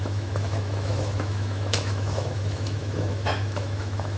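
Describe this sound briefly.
Thick ogbono soup bubbling at a rolling boil in a metal pot as a wooden spoon stirs it.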